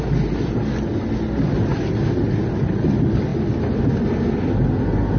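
Lada Niva Travel driving slowly over a rough dirt road, heard from inside the cabin: a steady low rumble of engine and tyres. The suspension makes no squeaks, because its silent blocks have been tightened.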